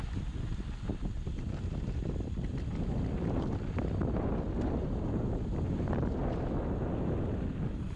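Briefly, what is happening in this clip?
Wind buffeting a helmet-mounted camera's microphone as a mountain bike rolls fast down a dirt and gravel trail. Tyre rumble and many small rattles and knocks come from the bike over the rough ground.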